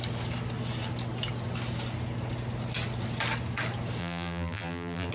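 Spoon clinking and scraping against a ceramic plate during a meal, with several sharp clinks in the second half, over a steady low hum.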